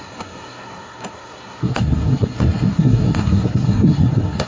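Punch needle stabbing yarn through fabric stretched in a wooden embroidery hoop: faint taps about once a second, then from about two seconds in a louder, denser rustling and knocking with a few sharp clicks.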